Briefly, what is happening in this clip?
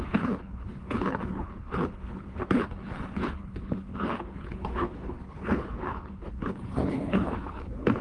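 Close-up chewing of lumps of cornstarch.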